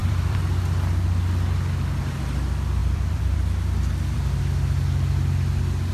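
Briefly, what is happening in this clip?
Steady low mechanical rumble with a deep hum, swelling and easing slightly in level.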